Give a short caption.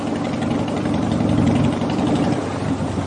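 V-twin cruiser motorcycle engine running under way.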